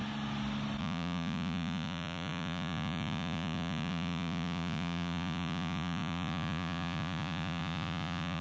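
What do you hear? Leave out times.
Cummins turbo-diesel engine of a Dodge Ram 2500 pickup idling steadily.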